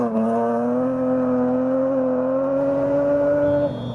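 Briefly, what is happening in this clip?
A BMW E36 M3 rally car's straight-six engine at high revs under full throttle, climbing in pitch and dropping at each gear change as it passes.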